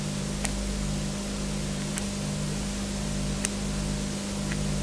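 Steady low electrical hum and hiss from an old recording, with four faint, spaced-out clicks.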